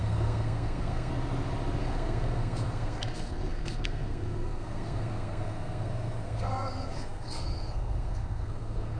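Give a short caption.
Truck engine running while the truck drives through a yard, heard from inside the cab. There is a steady low rumble, and the engine pitch rises and falls a few times.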